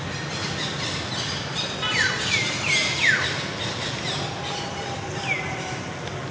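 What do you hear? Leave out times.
Birds calling.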